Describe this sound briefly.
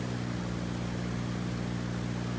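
Viking Aircraft Engines Honda-based four-cylinder engine on a high-wing light aircraft, running steadily with its propeller turning in a ground run.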